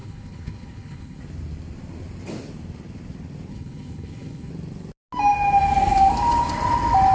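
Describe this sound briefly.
Low rumble of street traffic, motorbikes and cars.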